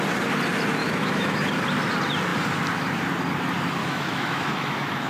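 Outdoor background: a steady rush of distant traffic that slowly fades, with a few faint bird chirps.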